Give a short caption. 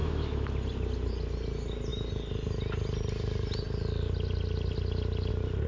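Ford Focus RS's turbocharged 2.3-litre four-cylinder through a COBB turboback exhaust with its valve closed, running steadily.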